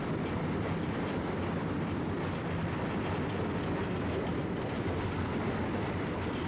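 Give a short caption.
An Indian Railways goods train's covered wagons rolling past close by over a steel bridge: a steady, loud rumble and rattle of wheels on rails.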